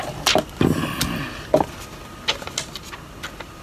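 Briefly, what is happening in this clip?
Handling noise from unboxing a smartphone: several sharp knocks and taps as the phone in its clear plastic sleeve and its cardboard box are set down and picked up on a wooden table.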